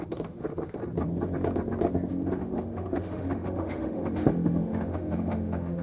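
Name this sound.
pen writing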